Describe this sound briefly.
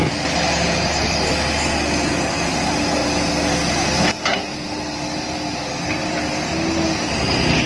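Hitachi hydraulic excavator's diesel engine running and working under load as it digs and swings soil, with a whine that shifts in pitch as the load changes.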